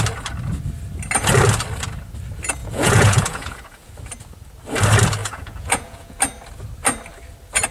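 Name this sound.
snowmobile engine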